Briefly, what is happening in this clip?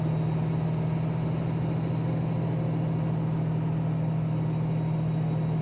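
Tanker truck's diesel engine running steadily on the road.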